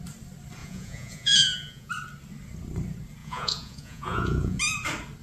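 Tiny kittens mewing to their mother: about five short, high-pitched mews, the loudest one about one and a half seconds in.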